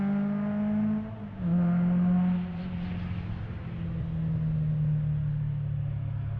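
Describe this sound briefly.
Race car engines at hard throttle on a circuit.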